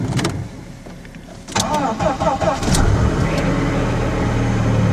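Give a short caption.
Car engine started from cold in freezing weather.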